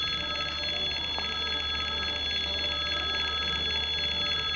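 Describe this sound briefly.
Russian level crossing's electric warning bell ringing continuously with a fast, even trill, over a steady low hum.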